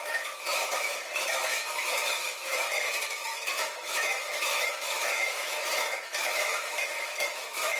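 Dozens of empty tin cans hung on strings clinking and clattering against one another in a continuous, uneven jangle, starting suddenly out of silence.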